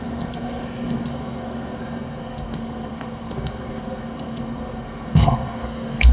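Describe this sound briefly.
Computer keyboard being typed on.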